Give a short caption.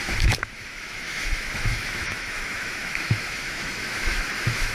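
Whitewater rapids on a steep creek, a steady rushing hiss of water.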